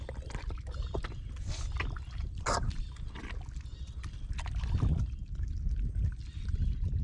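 Rubber boots squelching and sucking in soft wet mud as she wades across a mudflat, with short wet splats and clicks from each step over a steady low rumble. One louder splash about two and a half seconds in.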